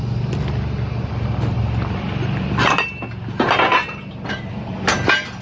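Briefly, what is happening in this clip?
Pieces of scrap metal clinking and clanking as they are handled and knocked together, scattered sharp knocks, some with a short metallic ring, over a steady low hum.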